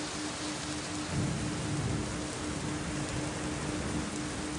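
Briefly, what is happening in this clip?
Steady rain.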